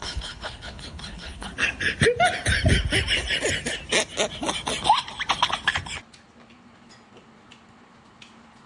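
Loud wet slurping of noodles, crackly and clicking with short rising whistles as air is drawn in, stopping abruptly about five and a half seconds in; after that only a low hum and a few faint clicks.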